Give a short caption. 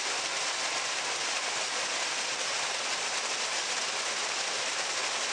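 Small waterfall pouring onto rocks and a pool, splashing steadily without a break.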